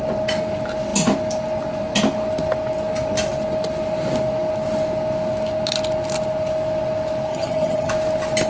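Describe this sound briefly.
Eating by hand from a plate of fried rice and chicken adobo: soft squishes and scattered light clicks as fingers work the food against the plate.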